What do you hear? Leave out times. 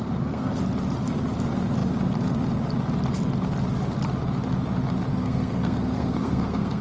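High-speed passenger boat's engines running steadily as it passes across the water.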